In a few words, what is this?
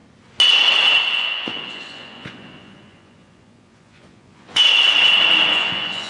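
baseball bat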